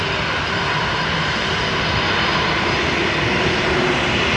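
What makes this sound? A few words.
jet engine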